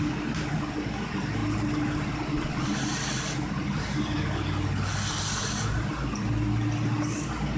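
Person eating instant ramen noodles with a fork: the fork twirls noodles in a plastic container and the noodles are slurped in, with short hissy sucks about three seconds in, between five and six seconds, and briefly near the end. A steady low hum runs underneath.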